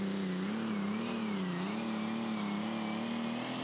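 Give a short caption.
John Deere super stock pulling tractor launching and pulling the sled under full throttle. Its engine climbs to a high, wavering note as it works down the track.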